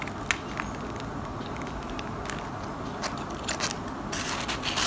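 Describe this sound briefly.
Metal knife and fork cutting fried food on a disposable tray: scattered sharp clicks and scrapes of cutlery against the tray, with crisp crunches, bunched into a few busy spells.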